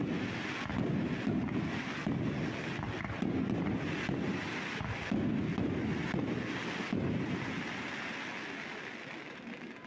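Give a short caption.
Aerial fireworks display.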